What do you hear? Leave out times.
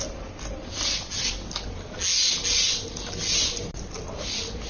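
Close-miked mukbang eating sounds: chewing and mouth smacking.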